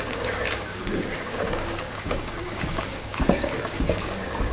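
Four-week-old Alaskan malamute puppies eating from a dish: scattered wet lapping and smacking clicks, with one louder knock about three and a half seconds in.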